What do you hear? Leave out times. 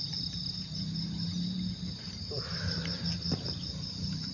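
Insects chirring steadily in layered high trills, one pulsing very rapidly, over a faint low steady hum.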